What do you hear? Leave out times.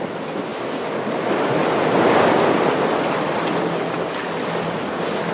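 Ocean surf breaking in repeated surges, with wind rushing on the microphone.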